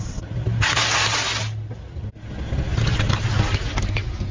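A car's engine running low and steady as its tyre rolls over and crushes soft objects. There is a loud burst of crunching noise about a second in, a short break just after two seconds, then a crackling squish as the tyre presses through.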